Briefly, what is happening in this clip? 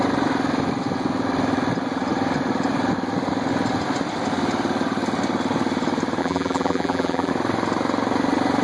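ATV engine running steadily at cruising speed along a dirt trail, holding an even pitch with small dips now and then.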